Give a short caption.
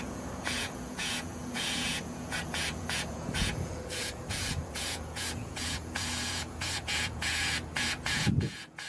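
Compressed-air blow gun fired in a rapid series of short hissing bursts.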